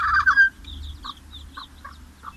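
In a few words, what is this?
chickens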